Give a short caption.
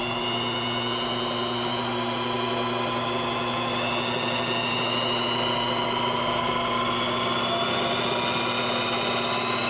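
Brushed electric motor belt-driving a homemade generator, its whine rising slowly in pitch as it gains speed over a steady low hum.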